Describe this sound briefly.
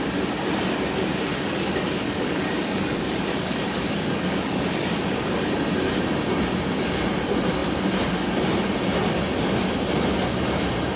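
Freight cars of a manifest freight train rolling past close by: a steady, loud rumble of steel wheels on rail with the clatter and clicking of the wheels over the track.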